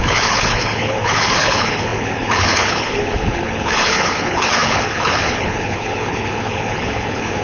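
Small DC gear motors of a homemade Arduino Nano RC car whirring in six short spurts, one per tap of the phone control app, then stopping for the last three seconds.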